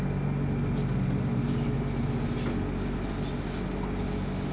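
Steady low hum with several held tones inside a stationary Mitsubishi Crystal Mover rubber-tyred LRT car, its onboard equipment running while the train stands still, with a single sharp click right at the start.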